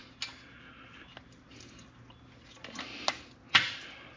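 A wrench on the steel oil drain plug of a Honda GX160 engine, working a tight plug loose: a few sharp metal clicks and knocks, the loudest near the end, over a faint low hum.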